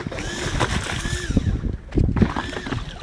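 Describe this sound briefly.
Fishing reel being cranked hard against a heavy fish.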